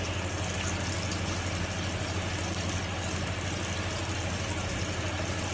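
Steady low electric motor hum, unchanging in pitch and level, with a faint hiss above it.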